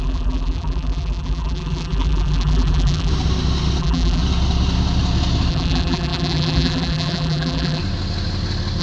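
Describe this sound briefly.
Diesel locomotive engine running with a low, steady drone that grows louder as it approaches.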